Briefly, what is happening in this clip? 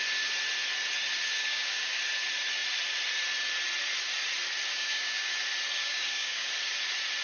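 Hot-air curling wand blowing: a steady loud rush of air with a constant high whine.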